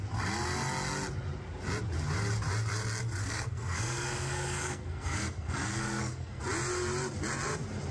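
El Toro Loco monster truck's supercharged V8 revving hard in repeated bursts, its pitch climbing and falling, with the throttle snapped shut for a moment about eight times.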